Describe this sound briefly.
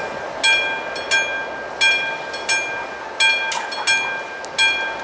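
Level-crossing warning bell.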